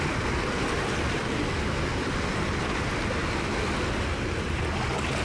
late aftrenoon sea, Novigrad - while reading, silently
Novigrad, Croatia, 20 July 2014